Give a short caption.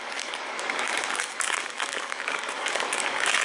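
Plastic snack wrapper crinkling and rustling as fingers pull it open close to the microphone: a dense, irregular run of crackles and sharp clicks.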